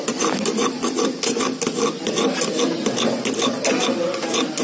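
Hacksaw blade scraping a battery terminal in quick, repeated back-and-forth strokes, roughening its sides to clear tarnish for a good connection.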